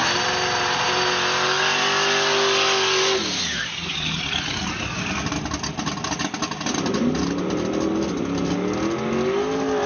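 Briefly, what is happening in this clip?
Buick Grand National drag car launching and accelerating hard.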